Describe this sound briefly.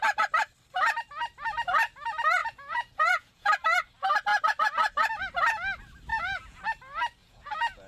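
Geese calling.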